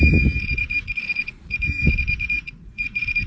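Minelab Pro-Find 20 pin-pointer sounding its high, steady buzzer tone in three stretches, cutting out and back in as it is moved over the target in the dug soil: the tone means the target is right at its tip. Rough low bumps and handling noise run underneath.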